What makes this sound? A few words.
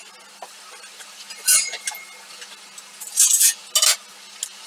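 steel parts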